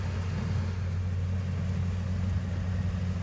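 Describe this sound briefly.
Kubota DC70 Plus rice combine harvester's diesel engine and threshing machinery running steadily while harvesting.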